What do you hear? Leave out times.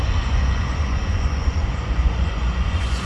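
Jet airliner's engines rumbling as it moves off down the runway, fading steadily as it gets farther away. A steady chorus of insects runs underneath.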